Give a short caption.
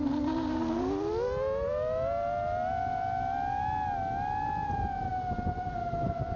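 FPV drone's motors and propellers whining.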